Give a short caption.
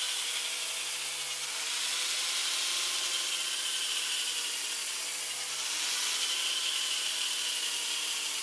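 Small handheld rotary tool (mini electric drill) running steadily as its thin bit bores holes in a plastic bottle cap.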